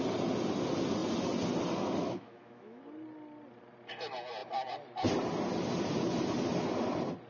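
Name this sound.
balloon burner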